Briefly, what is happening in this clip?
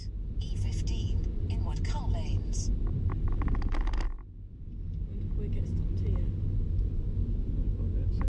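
Steady low rumble of engine and tyre noise inside a car cabin, driving slowly over a wet road.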